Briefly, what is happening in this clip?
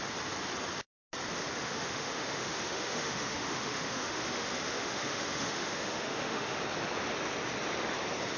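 Floodwater of a river in spate rushing past in a steady, even roar of turbulent water. The sound is cut by a few brief silent gaps.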